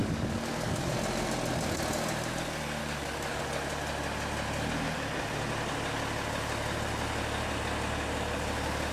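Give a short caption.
Diesel engine of a heavy aerial-platform fire truck running at low revs as it inches through a tight gap, its note rising and falling with small bursts of throttle.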